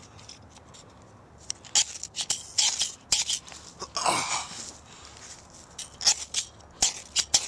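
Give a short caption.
Blast Match ferrocerium-rod fire starter struck repeatedly: runs of quick, sharp rasping scrapes with short pauses between them. The strikes are not lighting the pine-needle tinder.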